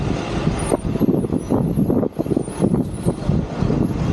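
Open-sided safari bus running, a loud, uneven low rumble that rises and falls.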